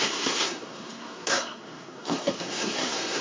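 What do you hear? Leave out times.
Clear plastic wrap crinkling and rustling as a wrapped cardboard box is handled and cut open, with irregular sharp clicks and metallic clinks from scissors.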